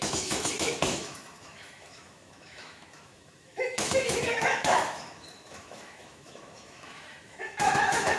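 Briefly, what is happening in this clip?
Gloved punches landing on a hanging heavy bag in quick flurries of several blows.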